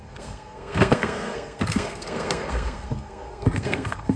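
A series of knocks and clatters, several in a row, the loudest about a second in, over a light rustling background.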